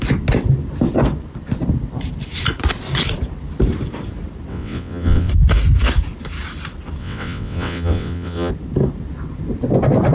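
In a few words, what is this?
scratch card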